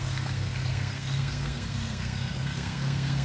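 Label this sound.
flamingo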